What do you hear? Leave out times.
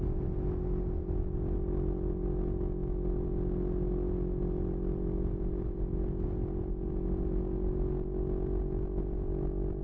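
CFMoto 400NK's parallel-twin engine running at steady cruising speed on the open road.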